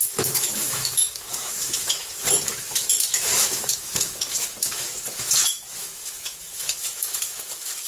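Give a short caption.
Metal caving hardware on a harness, carabiners and rope gear, clinking and rattling in irregular clatters as a caver moves on the rope, with rustling of gear and suit between the clinks.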